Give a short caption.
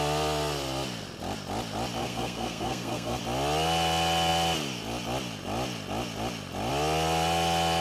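Honda GX25 four-stroke brushcutter engine idling low.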